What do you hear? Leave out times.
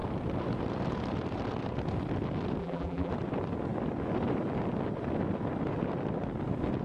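Steady wind noise on the microphone of a moving motorbike, with the bike's engine running underneath.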